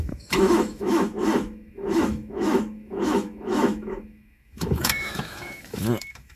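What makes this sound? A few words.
starter motor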